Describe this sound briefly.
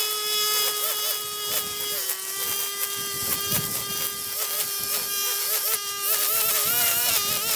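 A small motor running with a steady high-pitched buzz.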